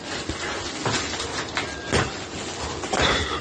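Packaging being handled while a game console is unboxed: soft rustling of plastic wrap and cardboard, with two sharp clicks about two and three seconds in, the second the louder.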